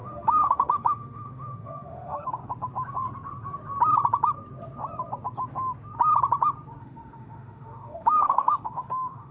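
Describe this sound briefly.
Zebra dove (perkutut) cooing.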